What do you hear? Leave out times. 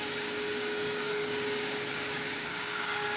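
Makita RT0701C compact router spinning a 5/8-inch two-flute carbide bit at about 21,000 RPM on a CNC machine, flattening a maple slab: a steady high whine with the noise of the bit cutting wood.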